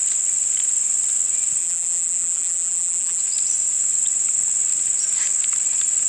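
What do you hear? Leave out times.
Steady high-pitched chirring of insects, unbroken throughout, with a few faint ticks here and there.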